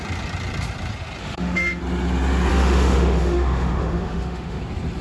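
Highway traffic: a heavy truck's engine rumble swells as it passes close, loudest around the middle, with a short high tone about two seconds in.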